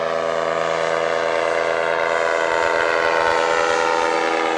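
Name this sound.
paramotor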